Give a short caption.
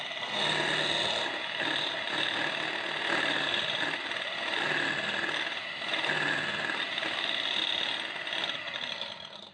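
Electric hand mixer running steadily, its two wire beaters whipping instant coffee, sugar and hot water into foam in a glass bowl.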